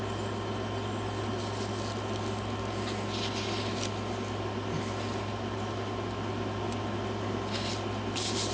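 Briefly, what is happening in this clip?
Steady low mechanical hum throughout.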